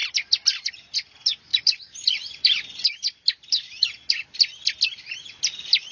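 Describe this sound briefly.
Prenjak songbird calling.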